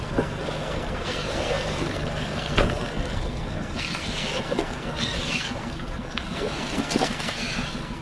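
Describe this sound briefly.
A small boat's motor running steadily at low speed, with water rushing and splashing along the hull.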